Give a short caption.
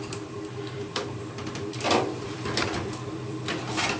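Scattered small clicks and taps as a RAM module is pressed into a desktop motherboard's memory slot.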